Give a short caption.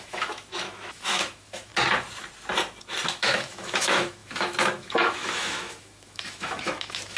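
Wooden Steinway model B grand piano keys clacking and knocking as they are set one by one onto the rail pins of the key frame.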